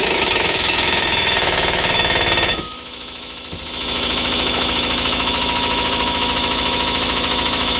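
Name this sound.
impact wrench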